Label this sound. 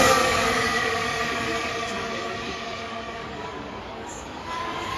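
racing car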